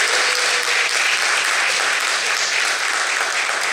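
Audience applauding at the end of a talk, a dense round of clapping that thins and eases off toward the end.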